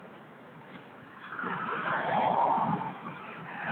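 Road traffic noise: a vehicle's tyres and engine swell as it passes on the road, loudest about two and a half seconds in, then fade.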